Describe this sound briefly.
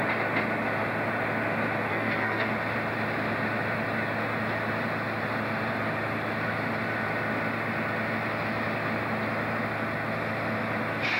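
InterCity 125 Class 43 power car's Paxman Valenta diesel engine idling with a steady low hum.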